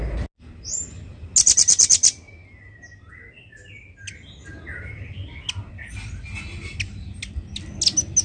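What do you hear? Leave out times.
A caged rambatan paruh merah (red-billed rambatan) calling.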